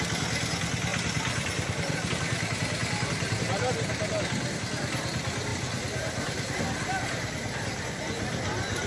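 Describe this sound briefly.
Street noise: a vehicle engine running steadily at idle, with people talking in the background.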